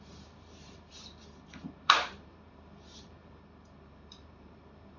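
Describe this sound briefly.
Hair being handled with fingers and a comb: soft rubbing strokes and a few small clicks.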